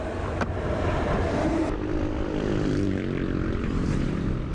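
Yamaha scooter engine running as the bike rides off, its note shifting in pitch, with wind rushing over the microphone. A single sharp click about half a second in.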